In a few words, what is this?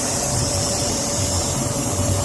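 fuel injector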